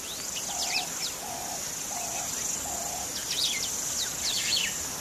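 Dry-season African bush ambience: a steady high insect drone with scattered short bird chirps, and a low flat call repeated four times at even spacing about a second in.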